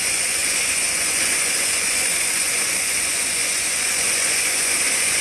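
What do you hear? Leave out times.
Abrasive blaster hissing steadily as grit is blown onto a paint-stripped die-cast model part.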